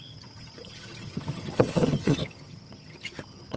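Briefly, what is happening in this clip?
A hooked smallmouth bass splashing at the surface beside a kayak and being scooped into a landing net.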